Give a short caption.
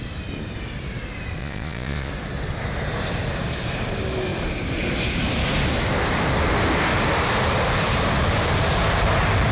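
Boeing 777-200 twin-jet landing: steady engine noise with a high whine whose tones glide downward as the aircraft passes at touchdown.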